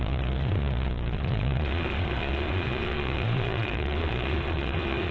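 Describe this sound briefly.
Suzuki LT-Z400 quad's single-cylinder four-stroke engine, loud and close to the camera, ridden hard with the revs rising and falling again and again.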